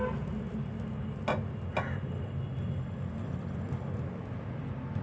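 Steady low kitchen hum under a pan on a gas stove, with two sharp clicks about half a second apart a little after a second in.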